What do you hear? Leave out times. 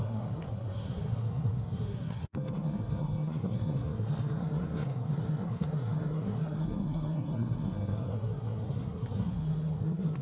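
A tracked excavator's diesel engine runs steadily under load while the excavator digs a trench, with scattered knocks and clatter from the bucket working in soil and rock.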